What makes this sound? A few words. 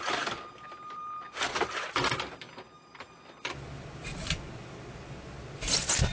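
robot servos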